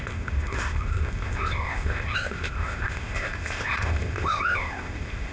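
Newborn pit bull puppy squealing in a series of short, high cries that rise and fall, about six in all. A single sharp click about three and a half seconds in is the loudest moment.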